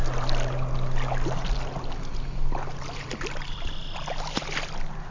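Wind rumbling on the microphone over a low, steady engine drone: a distant agricultural seeding airplane. A few light clicks are scattered through it.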